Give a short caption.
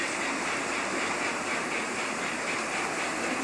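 Steady, even hall background noise: a dense hiss-like din with no single sound standing out.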